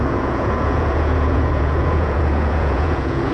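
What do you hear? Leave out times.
Motor vehicle driving on a wet road: a steady engine hum under road noise.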